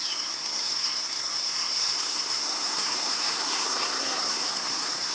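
Steady street noise, an even hiss of traffic and rolling bicycles, with a constant high-pitched whine over it.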